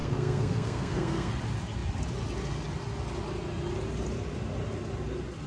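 A motor vehicle's engine running close by, a steady low rumble that grows quieter about five and a half seconds in.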